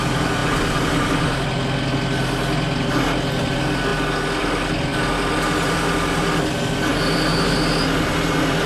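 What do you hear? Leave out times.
Loader tractor's engine running steadily under load, heard from inside the cab, with a higher whine that comes and goes as the front-end loader works.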